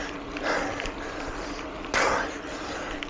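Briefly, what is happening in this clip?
Mountain bike riding over rough ground.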